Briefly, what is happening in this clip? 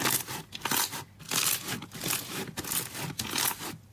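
Crunchy slime full of small beads being stretched and pressed by hand.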